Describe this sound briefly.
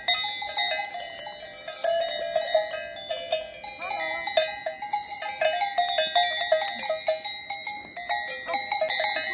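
Cowbells on grazing cows clanking irregularly. Several bells at different pitches ring over one another as the cows move their heads.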